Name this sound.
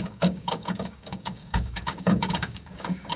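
wrench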